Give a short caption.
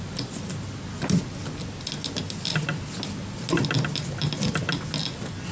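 Small screwdriver driving a tiny screw into a plastic part of a model truck chassis: a run of irregular light clicks and scrapes.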